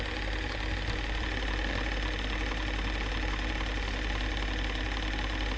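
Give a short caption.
Narrow-gauge home-movie film projector running: a steady, even mechanical clatter over a low hum.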